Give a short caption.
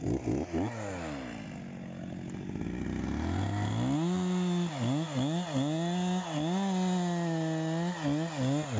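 Two-stroke chainsaw cutting into the trunk of a dead standing pine.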